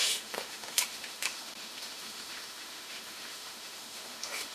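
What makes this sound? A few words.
burp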